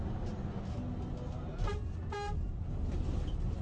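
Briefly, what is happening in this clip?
Hino AK8 bus's diesel engine running under way, heard from inside the cab, its pitch rising and falling.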